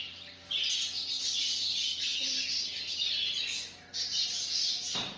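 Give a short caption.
A flock of caged budgerigars chattering and squawking without a break.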